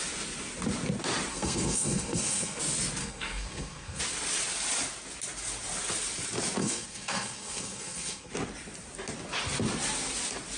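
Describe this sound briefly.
Plastic body panels on a Yamaha TMAX 560 scooter being handled and pressed into place by hand.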